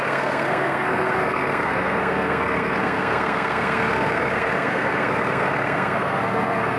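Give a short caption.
John Deere 6200 tractor's four-cylinder diesel engine idling steadily.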